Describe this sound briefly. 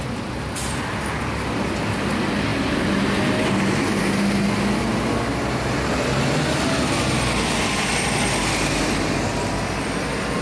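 Road traffic at a bus stop, with a Volvo double-decker bus's engine running close by.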